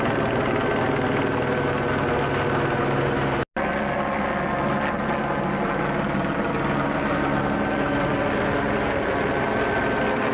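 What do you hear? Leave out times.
A helicopter runs overhead as a steady drone.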